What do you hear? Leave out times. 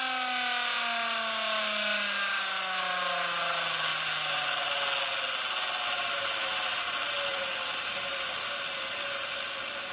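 Pulse motor, a magnet rotor driven by a bifilar stacked pancake coil, running at about 60,000 rpm with a steady high-pitched whine.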